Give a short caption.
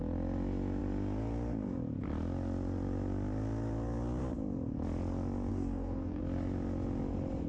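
Sport ATV engine running at speed on a dirt trail, heard from the handlebars.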